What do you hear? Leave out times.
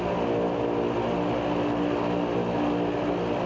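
Ilyushin Il-14's left engine, a 14-cylinder ASh-82T radial, running steadily during a ground run-up, heard from inside the cockpit. It is a continuous drone whose pitch and loudness stay constant.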